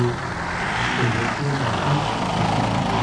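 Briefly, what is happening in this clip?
Hornet HE125 125cc gasoline engine and 29-inch propeller of a large RC Carbon Cub model airplane running in flight.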